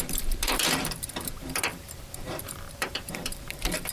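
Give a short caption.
Fishing tackle clicking and rattling as it is handled.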